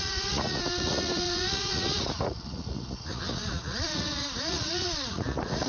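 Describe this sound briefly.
Gas chainsaw cutting into a maple trunk near its base, its engine pitch rising and falling again and again as it bogs down in the cut and revs back up, with brief pauses.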